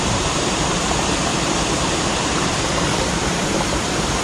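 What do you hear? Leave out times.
River water rushing steadily over a low concrete weir and through rocky rapids.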